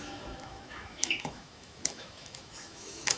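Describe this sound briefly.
Lock pick clicking in the keyway of a small brass Squire padlock.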